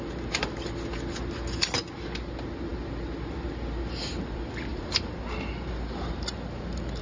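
Large knife cutting and scraping along a triggerfish's tough, leathery skin: scattered sharp clicks and scrapes over a steady low hum.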